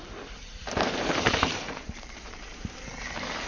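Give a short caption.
Mountain bike riding past close by on a dry dirt trail: knobby tyres crunching over dirt and leaf litter, with crackles and clicks.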